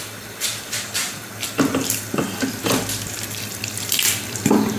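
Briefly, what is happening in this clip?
Boiled chicken being pulled apart by hand on a ceramic plate.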